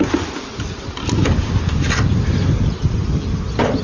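Carniolan honey bees buzzing steadily over an opened hive super, the frame top bars uncovered, with a few brief clicks and rustles of the hive cover being handled.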